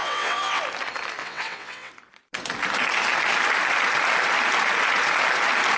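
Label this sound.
applause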